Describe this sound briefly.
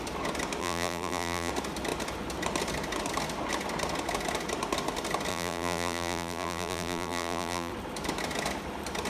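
KOA-550 multi-pocket banknote sorter feeding a stack of notes through and sorting them into its pockets.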